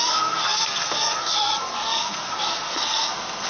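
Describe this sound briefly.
Geese honking.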